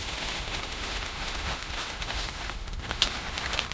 dry leaves of an aspen on high soft grass
Markovci, Slovenia, 30 September 2012, ~17:00